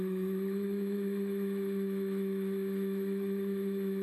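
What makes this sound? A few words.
drone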